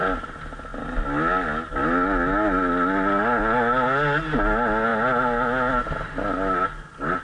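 KTM 125 SX two-stroke single-cylinder dirt bike engine under way, its pitch rising and falling as the throttle is worked over the ruts. Near the end it dips briefly as the throttle is rolled off, then picks up again.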